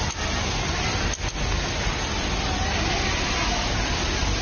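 Steady garment-factory background noise: a loud, even hiss over a low hum, with no clear rhythm.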